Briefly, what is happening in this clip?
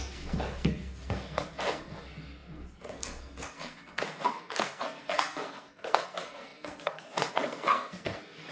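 Scissors cutting through corrugated plastic (Correx) board, a long run of short, crisp snips and crunches as the board's edges are trimmed.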